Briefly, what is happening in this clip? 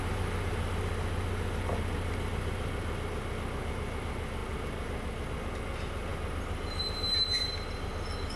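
Diesel engine of GB Railfreight Class 73/9 electro-diesel locomotive 73965, running steadily as it hauls a train slowly past.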